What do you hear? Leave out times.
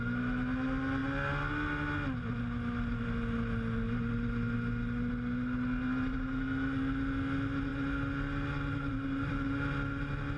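Suzuki GSX-R750 K1 inline-four sportbike engine under hard track riding. The note rises.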